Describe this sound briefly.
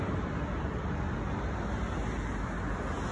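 Steady deep rush of road and wind noise from a moving vehicle.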